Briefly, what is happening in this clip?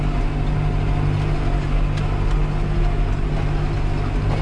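Farm tractor's diesel engine running steadily at an even speed.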